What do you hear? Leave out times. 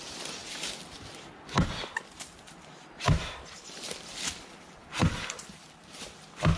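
Brades Tasmanian pattern axe, freshly ground to a 20-degree chisel edge, chopping underhand into a dry fallen log.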